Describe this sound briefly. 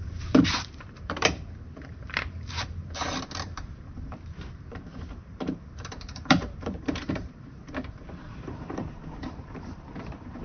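Irregular clicks, taps and scrapes of a screwdriver turning a Torx screw out of a van's plastic door-panel handle recess, with the plastic trim creaking.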